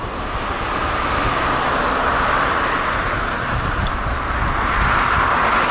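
A car driving past on the road beside the bike path, its tyre and engine noise swelling to a peak near the end and then fading. Wind rumbles on the bicycle-mounted microphone underneath.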